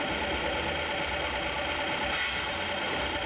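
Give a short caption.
Radio-controlled model truck with a loader crane running steadily: an even, engine-like idle with steady whining tones over it.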